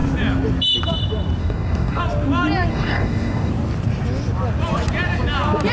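Short, sharp blast of a referee's whistle about half a second in, over distant shouting from players and the sideline at a youth soccer game.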